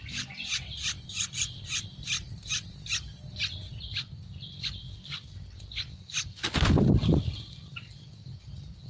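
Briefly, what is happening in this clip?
Yellow-vented bulbul nestlings begging.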